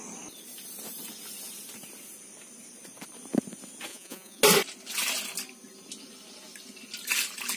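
Cloth rubbing against the microphone, then a few sharp knocks and splashes of metal cooking pots and water. Near the end, wet food or water is poured from a steel bowl into a pan on a wood fire.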